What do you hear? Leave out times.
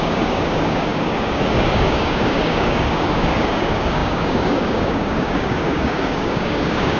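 Small surf breaking and washing up a sandy beach, a steady wash that swells and eases as the waves come in, with wind rumbling on the microphone.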